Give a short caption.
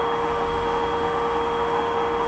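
Steady electrical hum with a fixed higher whine above it, unchanging throughout.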